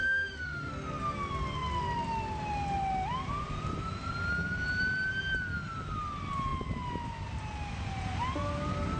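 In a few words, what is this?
siren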